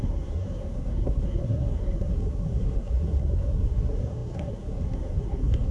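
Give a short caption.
Wind buffeting the microphone outdoors: a loud, uneven low rumble.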